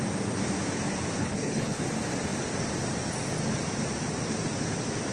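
Steady rush of a swollen river pouring over low cascades and rapids.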